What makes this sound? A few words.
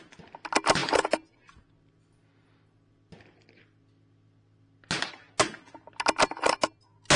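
rifle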